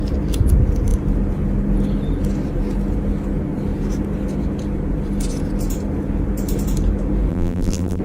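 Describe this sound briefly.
Small plastic Rode Wireless Micro transmitters being handled while furry windshields are fitted onto them and pulled off. Light clicks and scratchy rubs come at irregular moments over a steady low hum.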